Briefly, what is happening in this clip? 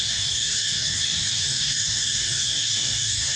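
Steady, high-pitched insect chorus droning without a break, with a low rumble underneath.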